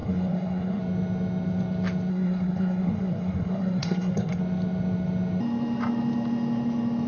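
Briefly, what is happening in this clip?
Steady hum of a small electric fan motor.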